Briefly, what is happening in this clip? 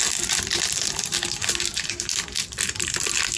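Plastic candy wrapper crinkling and tearing as it is worked open by hand.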